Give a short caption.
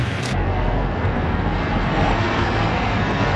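Motocross dirt bike engine running hard on the track, its note shifting as the rider works the throttle, over a steady rushing din in an underground rock tunnel.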